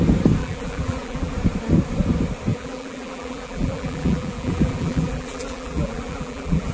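Honeybees buzzing around a hive entrance, a busy colony's hum that swells and fades irregularly as bees fly close by, during early-spring cleansing flights after overwintering.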